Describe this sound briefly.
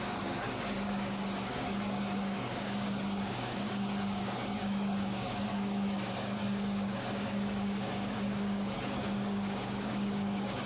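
6.5 hp single-cylinder petrol engine running steadily, driving a rice-husk grinding machine.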